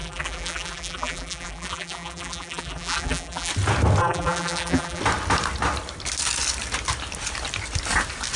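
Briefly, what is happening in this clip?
Three-week-old puppies eating soft food from plastic trays: many small wet lapping and smacking clicks throughout.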